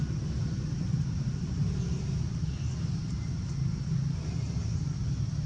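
Steady low outdoor rumble, like distant traffic or wind, with a thin steady high-pitched buzz above it. The sound drops out briefly at the very start.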